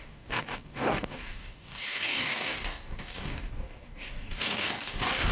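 Sheet of parchment paper rustling and crinkling in two bouts as it is handled and laid flat over a T-shirt, after a few light taps in the first second or so.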